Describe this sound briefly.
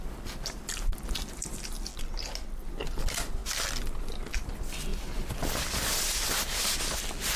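Close-miked eating of a burger and fries: bites and chewing with many short, sharp crunches.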